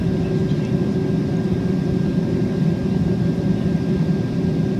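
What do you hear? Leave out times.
Cabin noise inside a Boeing 767-400ER taxiing after landing.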